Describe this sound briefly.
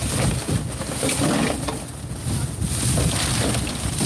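Clear plastic trash bag crinkling and rustling in irregular bursts as hands rummage through the packaged items inside it.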